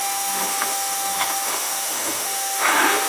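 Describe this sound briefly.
FASS fuel-air separation lift pump running with a steady whine, priming the empty fuel lines. A few small clicks and knocks come from hands working at its filter housing.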